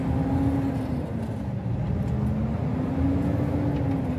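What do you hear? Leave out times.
Vehicle engine and rolling noise heard from inside the cab while driving slowly, the engine's pitch rising and falling several times as it speeds up and eases off.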